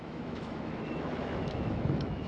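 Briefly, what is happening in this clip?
Wind buffeting the microphone high up a sailboat's mast, a steady gusty rumble.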